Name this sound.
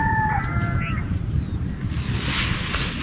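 rooster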